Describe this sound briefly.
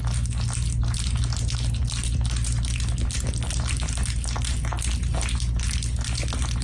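Four-week-old French bulldog puppies lapping and smacking at soft weaning mush in a stainless steel bowl: a continuous patter of small wet clicks and slurps, over a steady low hum.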